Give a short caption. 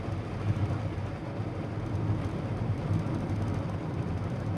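Steady road noise from a moving car, a low engine and tyre drone with wind noise.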